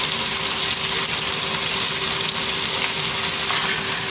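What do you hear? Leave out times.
Shrimp and sliced meat frying in oil in a nonstick frying pan: a steady sizzle, with a few sharp clicks of a utensil and a low steady hum underneath.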